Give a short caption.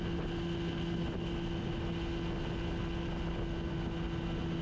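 A 1971 Evinrude Sportster 25 hp outboard, a high-strung two-stroke twin on OMC's 22-cubic-inch powerhead, running at high speed at a steady, unchanging pitch as it pushes a small boat on plane. Wind and spray rush sit under the engine note.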